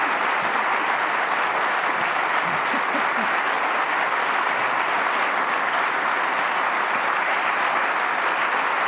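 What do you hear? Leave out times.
Large audience applauding in a hall, steady and unbroken throughout.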